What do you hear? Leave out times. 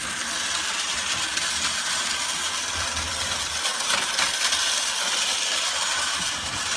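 Vintage battery-operated tin toy train running along its tin track: a steady mechanical rattle of its small motor, gears and tin wheels, with a few sharp clicks.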